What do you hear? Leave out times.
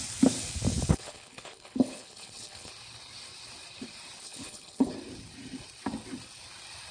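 Shredded cabbage with onions and garlic sizzling in oil in a pan, with a spatula scraping and knocking against the pan as it is stirred over and over.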